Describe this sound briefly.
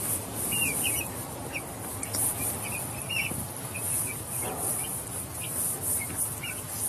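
Chickens, hens and young birds, giving soft, short, high peeping and clucking calls as they forage, many scattered calls throughout.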